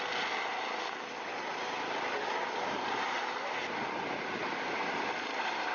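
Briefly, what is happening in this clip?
Helicopter running at full power as it lifts off the pad and hovers. Its rotor and turbine noise holds steady and loud, with a thin high whine over it.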